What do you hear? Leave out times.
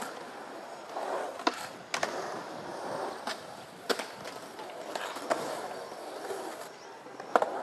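Skateboard wheels rolling over a concrete bowl, with about ten sharp clacks of the board and trucks knocking against the coping and landing.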